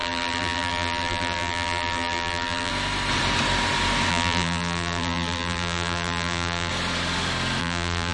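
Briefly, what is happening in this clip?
Honda 3813 riding mower's engine running steadily under a steady high whine while the tractor drives.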